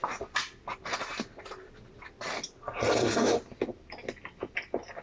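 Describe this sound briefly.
Close-up eating sounds.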